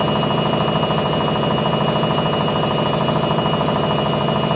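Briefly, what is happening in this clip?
Haier 7.5 kg front-loading washing machine on its final spin of a wool cycle: a steady motor whine and drum rumble.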